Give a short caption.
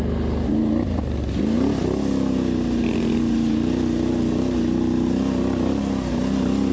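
Off-road vehicle engine running loud and continuously during trail riding. Its pitch rises and falls with the throttle through much of the ride.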